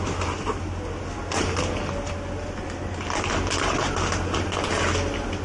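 Clear plastic packaging crinkling and rustling as small plastic toy cars are pulled out of it, in short scattered bursts, busiest about three to three and a half seconds in.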